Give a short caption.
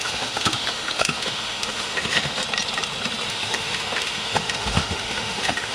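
Cordless drill running steadily, spinning the tines of a small Tilther-style garden tiller through loose soil, with many small clicks and scrapes from the tines in the dirt.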